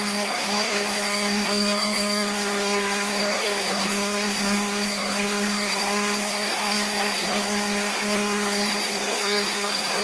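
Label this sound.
power tool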